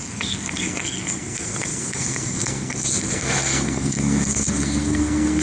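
Small birds chirping in short arched calls near the start, over a steady high insect buzz, with a run of sharp clicks and ticks. A low hum comes in and rises slowly near the end.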